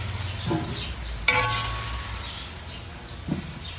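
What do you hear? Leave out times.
Pieces of beef heart frying with a steady sizzle in a wide iron pan over a wood fire, while a metal ladle strikes and scrapes against a stainless steel bowl and the pan. The bowl rings after each of several clanks.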